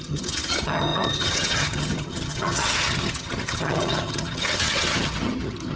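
Kitchenware being handled: a sharp clink with a brief ring about a second in, then several rustling, scraping clatters.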